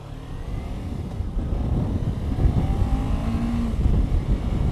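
Motorcycle engine pulling away and accelerating, with wind noise on the microphone growing louder as speed builds.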